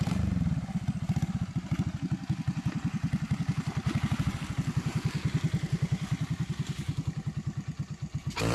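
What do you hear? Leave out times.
Small off-road go-kart engine chugging at low revs with a fast, even pulse as the kart crawls over rough dirt.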